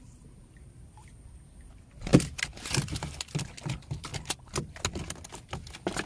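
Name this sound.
boat handling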